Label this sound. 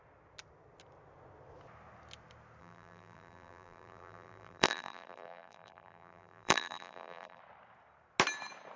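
revolver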